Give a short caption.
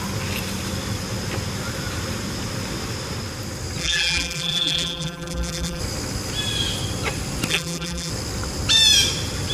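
A steady, high-pitched chorus of crickets. Over it come several short, harsh bird calls.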